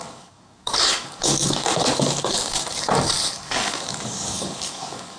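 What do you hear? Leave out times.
Plastic shrink wrap being torn and peeled off a sealed trading-card box, crinkling and crackling.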